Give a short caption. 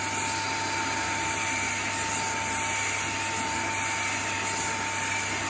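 Handheld vacuum cleaner running steadily as its hose nozzle is drawn through a cat's fur to groom it. It makes a continuous whine whose higher tones waver up and down.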